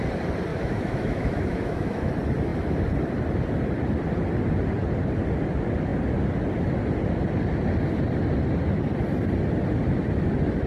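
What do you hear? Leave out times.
Ocean surf breaking and washing up a sandy beach, a steady rushing noise with wind blowing across the microphone.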